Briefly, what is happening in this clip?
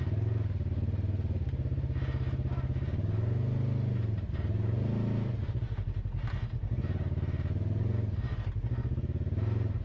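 Polaris RZR side-by-side's engine running, its revs rising and falling again and again as the machine is driven over rocks, with occasional clunks from the machine over the rocks.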